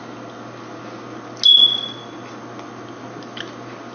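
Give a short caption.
Crab legs being snapped and eaten at a table.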